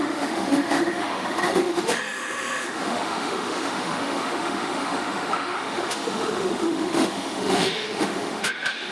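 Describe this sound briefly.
Sharp, repeated knocks of a hand-held block striking the edges of a tall stack of paper sheets to square the stack.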